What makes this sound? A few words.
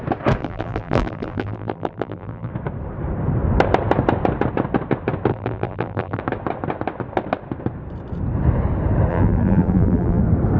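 helicopter cannon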